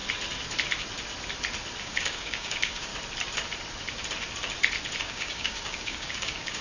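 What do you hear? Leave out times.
Fast typing on a mechanical keyboard with Gateron optical switches: a rapid, uneven stream of key clicks with occasional louder strokes.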